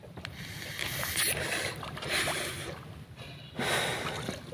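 Water lapping and splashing against the wooden hull and outrigger of a small outrigger boat, in a few soft surges with small knocks between them.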